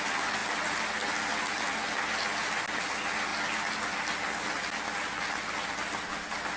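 Audience applauding, a dense patter of many hand claps that dies away near the end.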